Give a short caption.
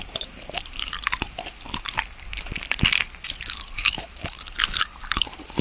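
Close-up chewing of gummy jelly candies right at a binaural ear-shaped microphone: wet, sticky mouth sounds with many small irregular clicks and smacks.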